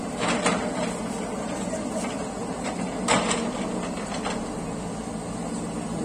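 Backhoe loader's diesel engine running steadily, with a few sharp knocks from its work, the loudest about three seconds in.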